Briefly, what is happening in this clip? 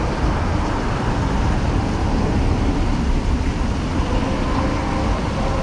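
City street traffic: a steady rumble of passing cars and scooters, with wind buffeting the microphone.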